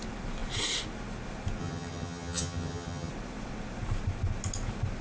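A few faint computer mouse clicks over a low room hum, with a short hiss about a second in.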